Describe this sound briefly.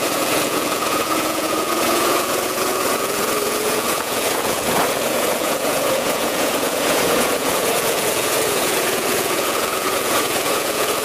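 Go-kart heard from onboard, running at speed around the track, loud throughout.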